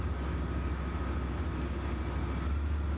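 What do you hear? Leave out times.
Heavy tracked armoured vehicle's diesel engine running steadily, a strong low drone with a thin high whine above it that steps up in pitch a few times.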